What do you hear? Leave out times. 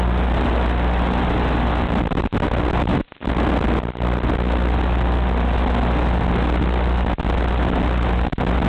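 Onboard sound of an FPV model aircraft's electric motor and propeller in flight, a steady drone carried over the analog video link.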